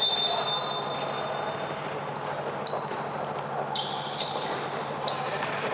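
Basketball game in a hall: many short, high sneaker squeaks on the court, with a ball bouncing now and then.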